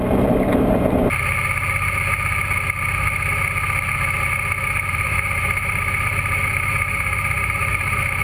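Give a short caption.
Sport motorcycle engine running at a steady cruise, heard through a camera mounted on the bike.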